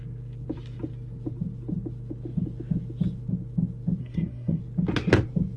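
Muffled hammering from building work in the next room, heard through the wall as a steady run of dull blows at about three a second over a low hum, with a couple of sharper, louder knocks near the end.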